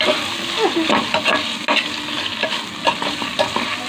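Shredded chicken and white onion sizzling in butter in a non-stick pot while a metal spatula stirs them, with several sharp scrapes and clicks of the spatula against the pot. The chicken is being fried until it browns.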